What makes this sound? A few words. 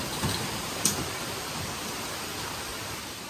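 footsteps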